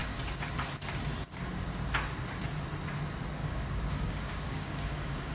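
Steady low rumble of a ship under way, heard from inside the bridge, with three short high squeaks about a half to one and a half seconds in.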